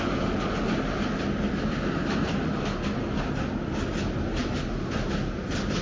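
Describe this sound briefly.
Train crossing a steel girder railway bridge: a loud, steady rumble of wheels and girders.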